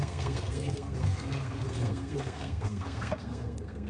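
Low, indistinct voices over a steady rushing noise.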